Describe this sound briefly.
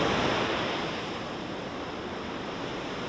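Ocean surf breaking on a sandy beach.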